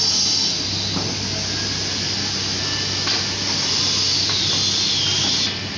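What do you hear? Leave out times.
Woodworking power saw running with a steady low hum and a high-pitched whine that wavers and dips in pitch, as if under load.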